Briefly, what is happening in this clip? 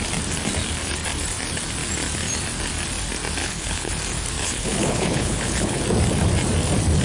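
Steady hiss of rain.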